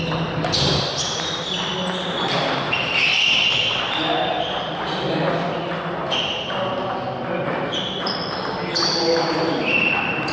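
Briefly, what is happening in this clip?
A table tennis ball clicking off bats and the table in quick rallies, the hits ringing in a large hall. Voices of players and onlookers go on throughout.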